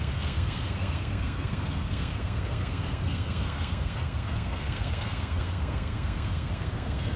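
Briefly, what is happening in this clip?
Freight train of high-sided open wagons rolling past at close range: a loud, steady rumble with the clatter of wheels over rail joints.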